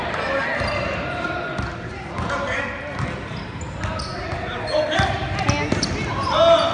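A basketball bouncing repeatedly on a gym floor during play, with sneakers squeaking near the end and players' and spectators' voices in the gym.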